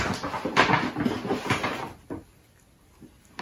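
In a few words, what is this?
paper bag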